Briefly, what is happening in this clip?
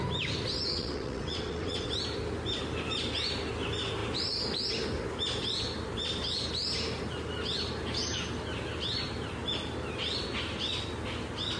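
Small birds chirping and singing over a steady outdoor background hiss.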